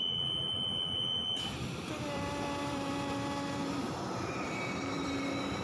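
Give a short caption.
Metro train coming to a stop at a station, heard from inside the car. The running rumble carries on throughout.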